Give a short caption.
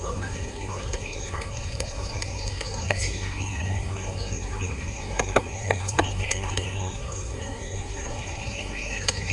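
Dawn chorus: many birds calling and chirping over a steady high insect trill, with a steady low hum underneath.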